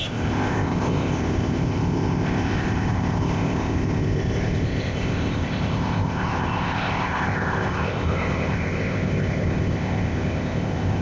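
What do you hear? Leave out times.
Steady street noise of motor vehicles, mainly motorcycle engines running.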